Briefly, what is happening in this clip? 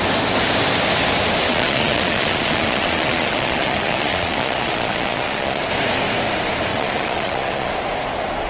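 Waterfall rushing.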